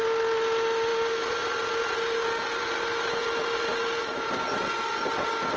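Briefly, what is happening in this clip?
Breville 320-watt electric hand mixer running at a steady speed, its beaters whipping an egg white toward soft peaks.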